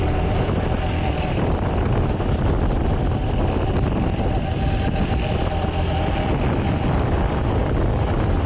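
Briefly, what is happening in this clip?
Quad bike engine running steadily while being ridden, its pitch drifting up and down a little with speed.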